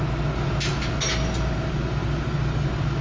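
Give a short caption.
Steady low hum of a running dishwasher.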